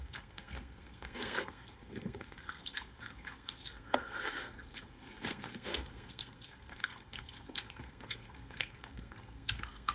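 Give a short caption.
Close-miked chewing of cooked lobster meat, mixed with irregular sharp clicks and crackles of shell being cracked and peeled by hand.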